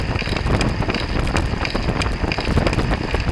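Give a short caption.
Steady wind noise buffeting the microphone of a camera on a racing bicycle riding at speed in a pack, with rushing road noise underneath.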